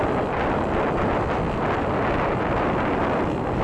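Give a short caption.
Steady, loud wind rush on the microphone of a moving motorcycle, with engine and road noise beneath it.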